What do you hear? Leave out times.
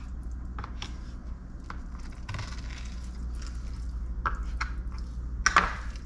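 A kitchen knife cuts fish fillets into chunks on a plastic cutting board, making scattered knocks as the blade meets the board, over a low steady hum.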